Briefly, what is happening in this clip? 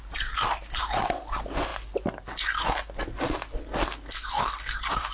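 Close-miked crunching and chewing of a mouthful of frozen sweet ice.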